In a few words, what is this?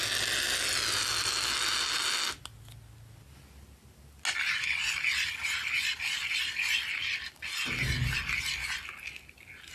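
aerosol can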